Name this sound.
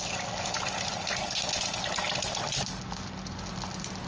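frying egg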